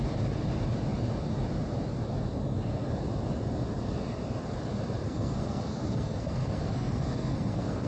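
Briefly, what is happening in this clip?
Low, rumbling, wind-like noise drone with no clear pitch in an ambient instrumental passage.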